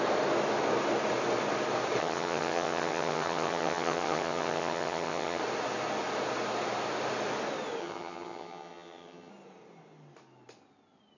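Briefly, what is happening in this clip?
Shark Navigator upright vacuum cleaner running steadily.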